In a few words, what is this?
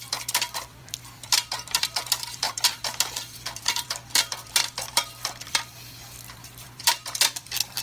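dog water fountain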